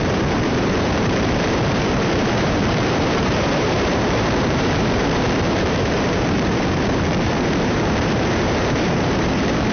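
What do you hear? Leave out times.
Loud, steady rush of airflow buffeting a camera's microphone mounted on a Doppelraab glider in flight.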